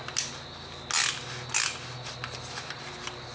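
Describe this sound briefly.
Hand tools clinking and knocking on metal, in irregular single strikes with short rings: a wrench and socket being fitted to the lower ball joint's castle nut and worked to loosen it for re-torquing.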